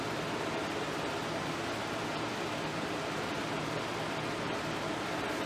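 Steady, even background hiss of room noise with no distinct event, and a brief faint sound near the end.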